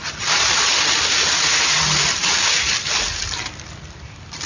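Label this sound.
plastic gloves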